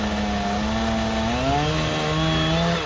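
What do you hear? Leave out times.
Chainsaw running, its pitch repeatedly dipping and climbing back as it revs and bogs under load in the wood.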